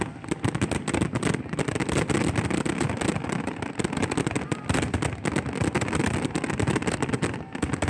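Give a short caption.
Fireworks display: a dense, continuous barrage of bangs and crackles from aerial shells and ground fountains.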